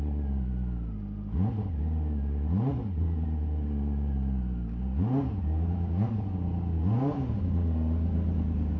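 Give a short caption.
Kawasaki ZX-10R inline-four motorcycle engine in a formula car running at low revs in first gear while creeping along.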